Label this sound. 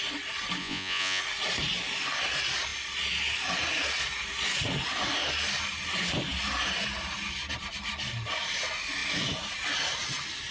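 drawing on paper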